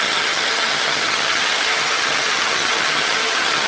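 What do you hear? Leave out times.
Homemade CNC router's spindle running steadily as its bit engraves lettering into a white-faced board: a continuous high whine and hiss.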